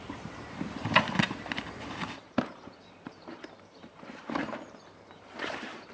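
Soft motorcycle luggage being handled and set onto the bike: fabric rustling with scattered knocks and clicks, the sharpest about two seconds in.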